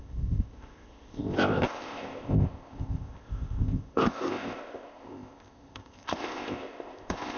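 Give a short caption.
Gunshots.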